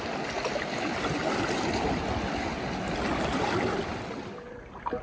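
Small waves lapping and splashing against the rocky shore as a steady, faint wash of water noise that thins out and drops about four and a half seconds in, with a couple of small clicks near the end.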